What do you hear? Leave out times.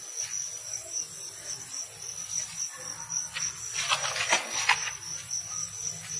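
Steady, high-pitched chirring of insects, faint and unbroken, with a few brief rustling bursts.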